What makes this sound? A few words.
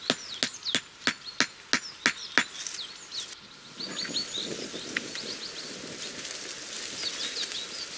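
hatchet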